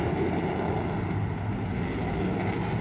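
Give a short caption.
US F-16 fighter jet's engine noise during a low display pass, loud and continuous, its pitch sliding as the jet passes and turns.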